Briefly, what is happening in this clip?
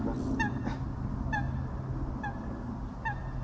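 Geese honking.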